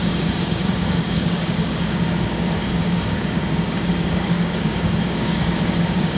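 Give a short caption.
Steady low hum of idling vehicle engines.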